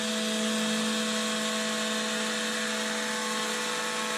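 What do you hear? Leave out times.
Shapeoko CNC router running, its Carbide 3D spindle giving a steady whine of several tones as the gantry travels across the bed.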